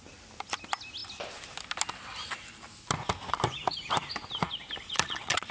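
Footsteps and irregular sharp clicks and knocks on a concrete floor, growing louder and busier about three seconds in, with short high chirps among them.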